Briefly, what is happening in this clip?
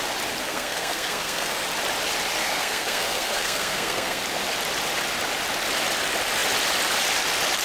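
Waves and rushing water at an ocean inlet.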